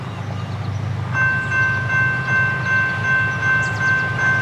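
Diesel locomotive's air horn, a Norfolk Southern GE ES44DC at the head of a grain train, sounding a steady multi-note chord. It starts about a second in and is held through the rest, over a low rumble from the approaching train.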